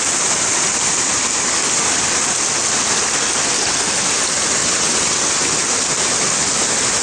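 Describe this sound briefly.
Mountain river running over rocks and boulders.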